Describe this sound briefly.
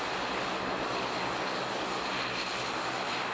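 Bombardier DHC8-Q400's Pratt & Whitney Canada PW150A turboprop engines idling steadily on the ground: an even engine and propeller rush with a steady high whine over a low hum.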